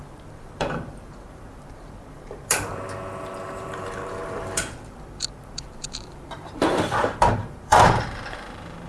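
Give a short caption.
Nuova Simonelli Appia Life espresso machine's pump humming steadily while a shot runs through the group head to rinse out cleaning detergent.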